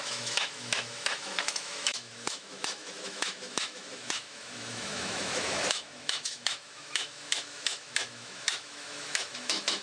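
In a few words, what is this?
hammer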